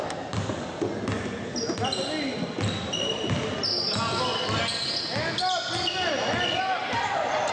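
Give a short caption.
Basketball game in a gym: players' and spectators' voices echoing in the hall, with a ball bouncing on the hardwood court.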